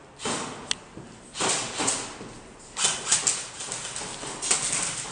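Four short bursts of rapid clatter and rustle, about a second apart, with a sharp click about half a second in, from an indoor airsoft skirmish: replica gunfire mixed with players' rushing footsteps and gear.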